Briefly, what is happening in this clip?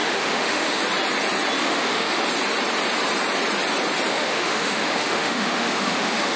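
Steady, unbroken rushing of water, loud and even throughout, with no thunderclaps or other distinct events.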